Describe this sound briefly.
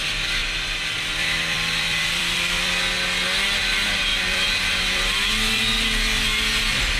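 Polaris Indy Lite 340 snowmobile's two-stroke engine running under way, its pitch rising and falling with the throttle over a steady rushing hiss.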